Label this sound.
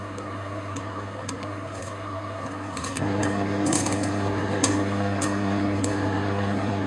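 sprinkles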